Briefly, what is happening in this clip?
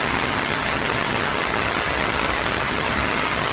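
Steady, even rain, a continuous hiss with no breaks.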